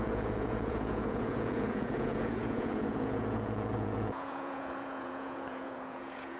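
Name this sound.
motorcycle engine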